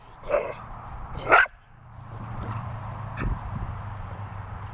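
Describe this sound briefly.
Small terrier barking in play at its ball.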